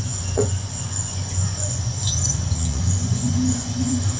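Insects chirring steadily in a continuous high tone, over a low steady hum.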